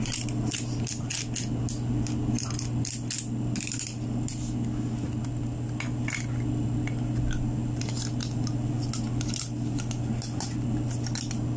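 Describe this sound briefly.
Hard plastic toy pieces clicking and tapping as they are handled and snapped together into a toy dentist chair.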